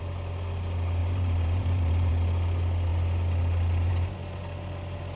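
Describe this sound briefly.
Yanmar excavator's diesel engine running.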